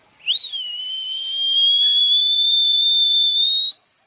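A loud whistle: one long high note with a quick upward flick at the start. The note is then held for about three seconds, slowly rising in pitch, and cuts off suddenly.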